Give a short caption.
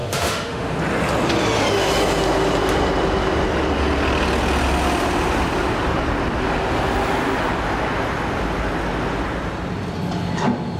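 A few clattering knocks of plastic buckets being stacked.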